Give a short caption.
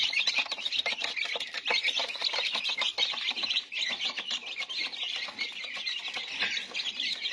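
A brood of silkie chicks peeping all at once: a continuous chorus of many overlapping short, high-pitched cheeps.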